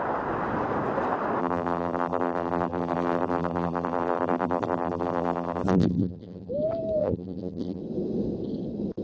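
Whitewater rapids rushing loudly around a kayak. About five and a half seconds in, a wave crashes over the boat with a sharp hit, and the sound then goes muffled. The kayaker gives two short excited yells, one about a second later and one near the end.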